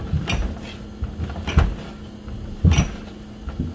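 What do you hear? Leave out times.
Bread dough being kneaded by hand on a silicone baking mat on a countertop.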